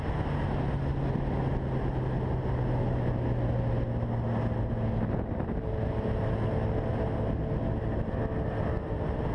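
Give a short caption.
Inline-four sportbike engine running at a steady cruising speed, heard onboard under heavy wind rush on the microphone.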